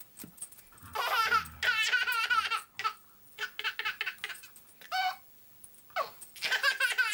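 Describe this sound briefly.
A baby laughing in several bouts of high-pitched, quavering giggles.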